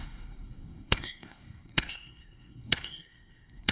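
Four handgun shots about a second apart, each followed by the short ringing of a struck steel target.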